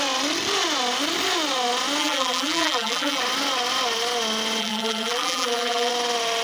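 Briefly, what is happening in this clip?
Corded electric drill running as it bores into old wood.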